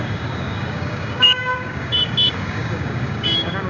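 Street traffic with vehicle horns honking: one longer horn about one and a half seconds in, two short toots soon after, and another horn near the end, over the steady noise of passing vehicles.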